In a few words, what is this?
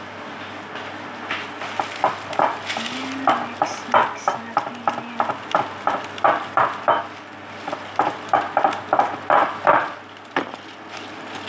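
stirring batter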